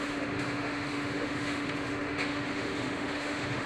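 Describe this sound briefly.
Steady machine hum with a constant low tone over a hiss, and a few faint clicks from hands mixing chicken pieces in masala in a steel bowl.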